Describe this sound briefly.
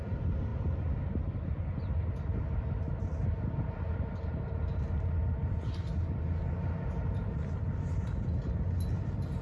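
Diesel locomotive idling: a steady low engine rumble with a faint steady tone above it.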